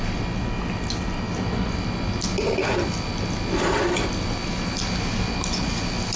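Light clicks and taps of tableware, likely cutlery on plates or glass, over a steady hum. Two short louder scraping noises come about two and a half and three and a half seconds in.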